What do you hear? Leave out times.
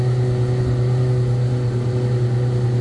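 An open jeep's engine pulling under steady load up a steep hill road: a loud low drone that holds one pitch, with no revving up or gear change, heard from on board.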